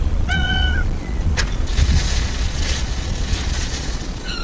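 Cat meowing twice, a short meow about half a second in and another starting near the end, with a plastic bag rustling in between and a steady low rumble underneath.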